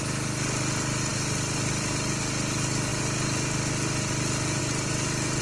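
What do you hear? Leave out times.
Pressure washer running steadily with the hiss of its spray, rinsing a foam pre-wash off a car.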